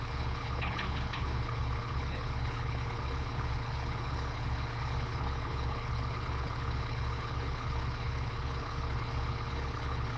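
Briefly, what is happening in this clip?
Mobile crane's diesel engine idling steadily, a low, regular throb.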